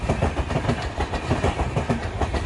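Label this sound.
train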